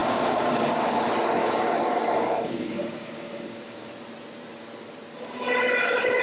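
2002 SCM Tech99 CNC router running, a steady mechanical noise that drops away about two and a half seconds in. Near the end a steady whine with several pitches starts as the router bit cuts into the panel.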